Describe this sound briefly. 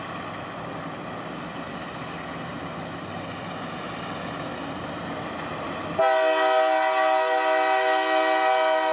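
Big-rig diesel engines running steadily as the trucks move off.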